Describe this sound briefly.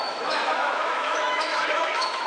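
A basketball being dribbled on a hardwood gym floor during play, with sneakers squeaking and crowd chatter filling the large, echoing gym throughout.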